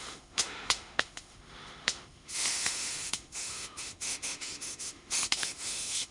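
Aerosol can of insect repellent sprayed in several hissing bursts: a long one about two and a half seconds in and another near the end, with short sharp clicks before them.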